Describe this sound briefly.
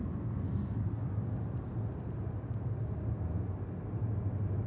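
Steady road and engine noise of a moving car, heard inside the cabin: a low, even rumble with no pauses.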